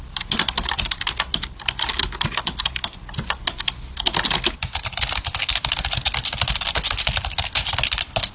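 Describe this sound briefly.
Computer keyboard being typed on, a quick irregular run of key clicks.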